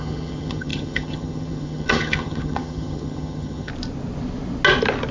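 A metal serving spoon clinking twice against the cookware as stew is spooned from a stainless steel saucepan into a bowl, each clink ringing briefly, with faint small taps and scrapes between.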